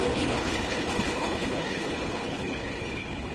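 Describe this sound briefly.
A train passing.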